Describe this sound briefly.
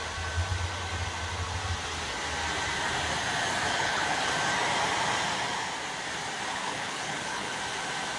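Handheld hair dryer running steadily on, a continuous rush of blown air with a faint steady whine, its airflow directed up into perforated plastic baskets holding styrofoam balls.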